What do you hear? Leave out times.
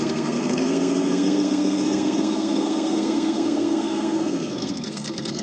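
Sense ESS-Dual engine sound simulator in an RC crawler playing a simulated engine through its speaker: idling.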